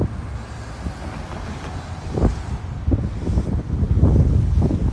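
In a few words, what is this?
train horn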